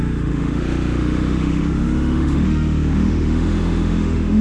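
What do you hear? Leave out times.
CFMoto 450S ATV engine running steadily as the quad rolls along a dirt track.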